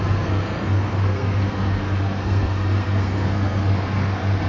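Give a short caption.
Class 144 Pacer diesel railcar heard from inside the carriage, its underfloor diesel engine droning steadily under power over the running noise of the wheels.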